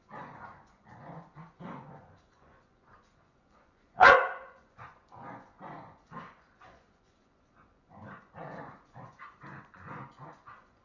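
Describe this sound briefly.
Two dogs play-fighting, giving short rough barks in quick clusters.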